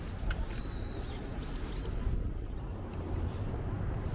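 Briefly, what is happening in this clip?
Outdoor ambience of a low, steady rumble with small birds chirping over it, short high chirps scattered throughout.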